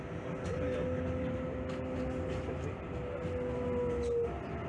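New York City subway train running on elevated track, heard from inside the car: steady rumble with a steady whine that stops sharply about four seconds in, then a slightly higher whine takes over.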